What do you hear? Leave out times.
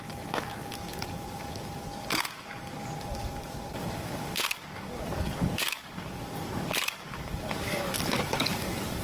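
GHK GK-74 (AKS-74) gas blowback airsoft rifle firing single shots, about seven sharp cracks at irregular intervals, each with the clack of the reciprocating bolt.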